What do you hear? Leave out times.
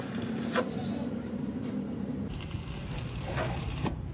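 Stick (arc) welding crackling as a weld is built up inside the bearing bore of a drive shaft's universal-joint yoke.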